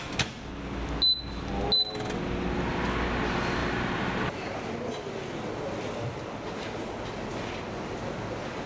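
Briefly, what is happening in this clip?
A Panasonic commercial microwave oven.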